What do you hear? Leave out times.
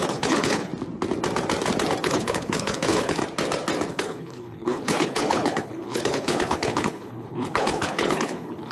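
Nissan GT-R's exhaust firing off rapid, machine-gun-like pops and bangs with flames, broken by a few short pauses.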